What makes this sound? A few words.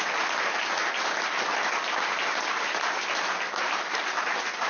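applause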